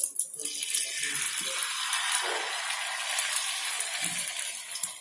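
Beaten egg mixture poured onto a hot ghee-greased flat tawa, sizzling steadily from about half a second in and easing off near the end.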